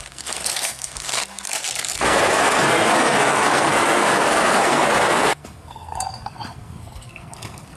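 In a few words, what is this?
stream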